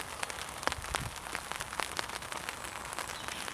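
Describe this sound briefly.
Steady rain falling, with many close drops tapping on a fishing umbrella canopy overhead as a constant stream of small ticks.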